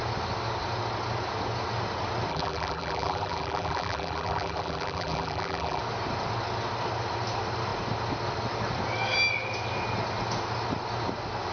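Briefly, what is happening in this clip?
KiHa 40 series diesel railcar running and pulling away from the platform, its engine a steady hum over a constant rushing background.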